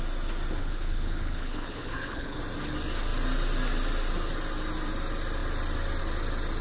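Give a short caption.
Steady low machine hum, like an idling engine, under a haze of noise.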